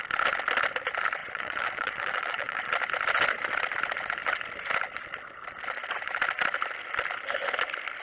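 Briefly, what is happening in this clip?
Trike and its handlebar-mounted camera rattling over cobbles and stone paving: a dense clatter of knocks and clicks.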